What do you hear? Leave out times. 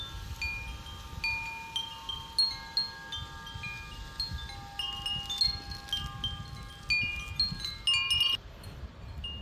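Wind chimes ringing in the breeze, struck irregularly many times with long overlapping tones.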